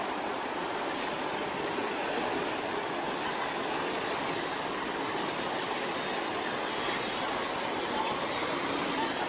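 Rushing floodwater of a swollen river, a steady noise with no break.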